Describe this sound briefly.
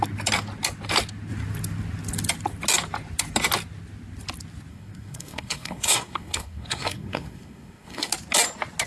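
Hi-Lift farm jack being pumped by its handle to pull a chained tree stump out of the ground: an irregular series of sharp metallic clicks and clanks from the jack's climbing mechanism on its steel bar and the chain around the stump.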